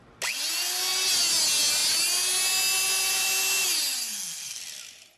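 Electric motor of an SHP-20 portable electro-hydraulic hole punch starting with a sudden high whine, running steadily while the punch drives through quarter-inch steel plate, then winding down with falling pitch near the end.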